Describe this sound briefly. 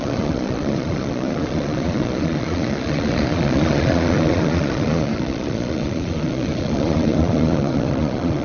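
Ocean surf breaking on a sandy beach: a constant, rumbling wash that swells and eases as each set of waves comes in, with wind buffeting the microphone.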